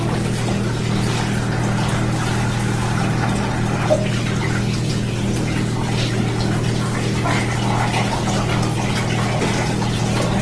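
Tap water running into a stainless steel kitchen sink while someone washes by hand, with small irregular splashes and clinks over a steady low hum.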